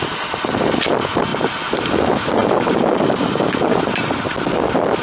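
A 2009 Ford F550 Super Duty bucket truck with a 6.4L V8 diesel running, making an uneven noise. Four sharp clicks or knocks come through it, at about one, two, three and a half and four seconds in.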